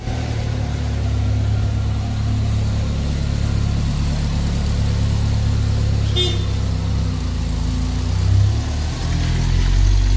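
Car engine running close by, a steady low rumble that grows louder near the end.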